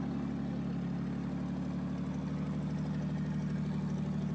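An off-road 4x4's engine running steadily at constant revs, loud and close.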